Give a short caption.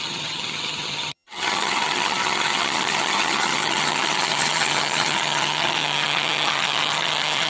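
Isuzu Elf dump truck's four-cylinder turbo-diesel engine idling steadily.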